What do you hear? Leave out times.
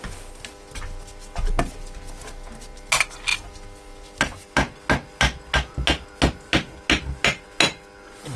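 Screwdriver handle knocking on a Yamaha Townmate's carburettor to loosen its float bowl.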